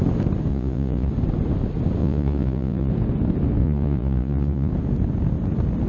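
Wind from the flight of a tandem paraglider blowing across the camera's microphone: a loud, steady low rumble whose level flutters.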